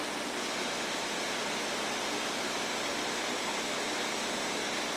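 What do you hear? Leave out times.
Two Ninja countertop blenders running at once, a Ninja Mega BL770 on speed 2 and a Ninja Professional Plus BN801 on its Auto IQ smoothie program, blending a frozen smoothie mixture with ice cubes.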